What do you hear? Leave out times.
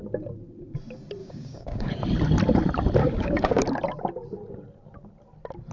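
Scuba diver breathing through a regulator, heard underwater.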